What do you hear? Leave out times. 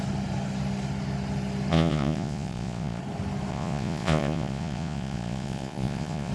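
Kubota SSV75 skid steer's diesel engine running steadily, with a few sharp clunks as it works.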